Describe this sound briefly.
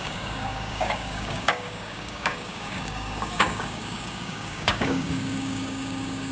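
Backhoe loader's diesel engine running steadily while the rear backhoe digs a trench in soil.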